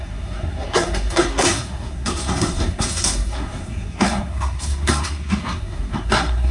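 Light clinks and knocks of a stainless steel camping cook pot and its lid being handled and opened, coming irregularly a dozen or so times, over a low steady hum.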